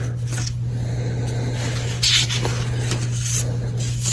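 Pages of an old paper handbook being turned, a faint rustle with a slightly louder swell about two seconds in, over a steady low hum.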